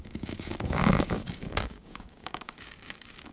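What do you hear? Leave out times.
Paper backing of a blister-pack card being peeled and torn off by fingers.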